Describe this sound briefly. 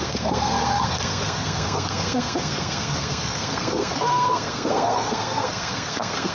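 Chickens clucking softly in short, scattered calls as they feed, with sharp taps of pecking in between.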